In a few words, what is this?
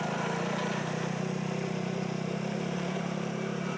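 go-kart engine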